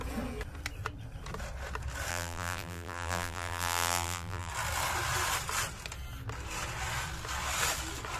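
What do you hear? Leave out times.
Homemade RC off-road car driving over dirt and gravel: a whine from its small motors and gearbox that rises and falls, with tyres scraping and crunching over the ground, coming and going in bursts.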